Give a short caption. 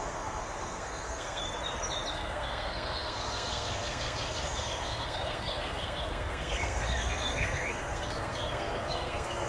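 Woodland ambience: small birds chirping now and then, high-pitched, over a steady hiss and a low rumble.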